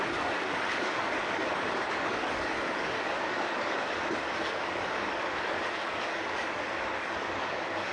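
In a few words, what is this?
diesel locomotive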